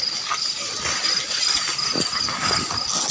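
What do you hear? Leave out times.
A cricket chirping steadily in an even, fast pulse at night.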